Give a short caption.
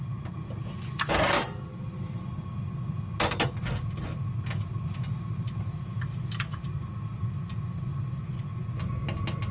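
A few clicks.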